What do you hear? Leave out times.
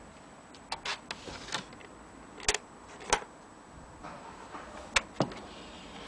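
Scattered sharp metallic clicks and knocks from handling an HMV Model 101 portable gramophone's winding crank and case.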